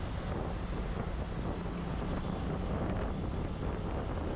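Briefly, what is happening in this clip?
Dense city road traffic heard from a moving two-wheeler: a steady engine and road rumble, with several short vehicle horns honking during the first two-thirds.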